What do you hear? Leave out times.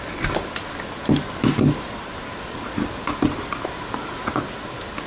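Plastic prying tool worked around the seam of a Samsung Galaxy Nexus, with irregular small clicks and snaps as the rear housing's plastic clips let go of the front housing.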